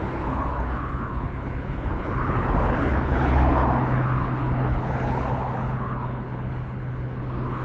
Près de la passerelle cycliste, un peut plus loin un groupe de cyclistes anglais répare une crevaison. Beaucoup de trottinettes électriques aussi maintenant sur cette piste.